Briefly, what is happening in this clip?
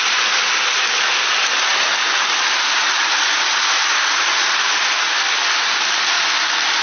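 1960s Marx Santa Fe toy diesel train running on its track: a steady mechanical whir and rattle of the motor and wheels on the rails.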